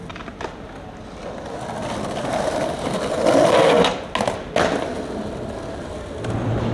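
Skateboard wheels rolling on pavement, growing louder as the board runs onto a metal plate, then several sharp clacks of the board hitting the ground. A low steady hum comes in near the end.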